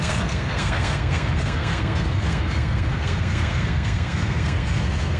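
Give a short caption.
Double-stack container train's loaded well cars rolling past: a steady rumble of steel wheels on rail, with repeated clacks as the wheels pass over the track.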